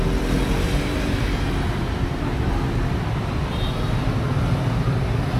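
Steady road traffic noise: a continuous low rumble of passing cars with an even hiss.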